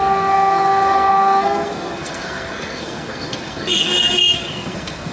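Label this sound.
train horn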